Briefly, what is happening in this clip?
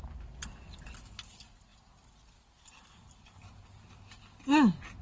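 A person chewing and biting fried chicken with closed-mouth chewing noises and small mouth clicks.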